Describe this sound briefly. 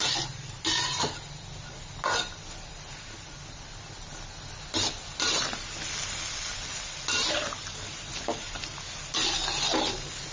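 Long beans being stir-fried in a metal wok: a steady sizzle.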